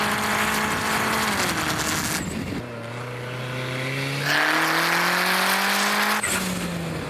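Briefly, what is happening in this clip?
Turbocharged Mitsubishi Eclipse engine driven hard under load, with heavy wind and road noise.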